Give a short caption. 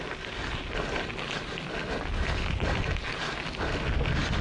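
Giant Revel mountain bike riding over a rough dirt trail: tyres crunching and the bike rattling with many short knocks and clicks, while wind buffets the microphone.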